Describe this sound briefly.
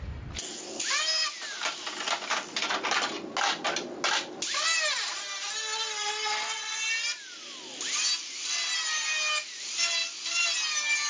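Angle grinder with a thin cut-off wheel cutting through a rusted steel sheet-metal body panel.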